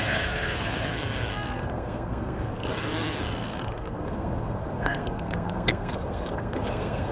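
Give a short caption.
Spinning fishing reel ratcheting and whirring in bursts while a hooked salmon is fought.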